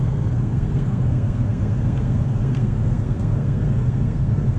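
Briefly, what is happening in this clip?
Steady in-cab drone of a Nissan Navara D40 pickup under way on the highway: engine and tyre noise mixed into an even low hum, with no change in pitch or level.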